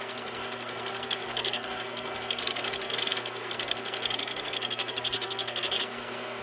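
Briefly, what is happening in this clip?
Drill press motor running steadily, spinning a rubber hockey puck on a bolt while a hand-held chisel shaves its rim down like a lathe cut, with a rasping scrape over the motor hum.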